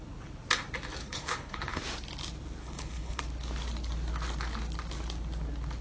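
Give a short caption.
A cat at a ceramic bowl, its mouth making small irregular clicks and crackles in clusters.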